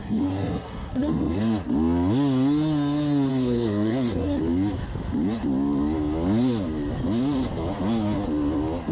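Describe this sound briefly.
Enduro dirt bike engine, heard close from the rider's on-board camera, revving up and down constantly as the throttle is worked over rough forest singletrack.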